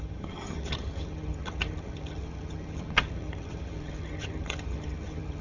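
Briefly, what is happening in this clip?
An old tarot deck shuffled by hand: soft slipping and rustling of the cards, with a few sharp clicks as they catch and knock, over a steady low hum. The cards are worn and no longer slide well.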